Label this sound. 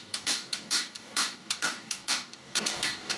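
hammer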